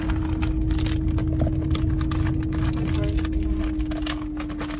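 Rustling and light crackling of snack packaging being handled, many small irregular clicks, over a steady low hum.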